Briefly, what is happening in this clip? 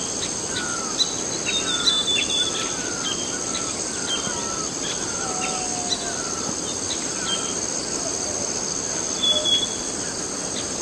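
Rural outdoor ambience: a steady high-pitched drone of insects, with scattered short chirps and whistled calls of small birds.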